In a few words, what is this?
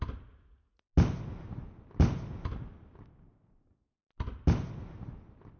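fireworks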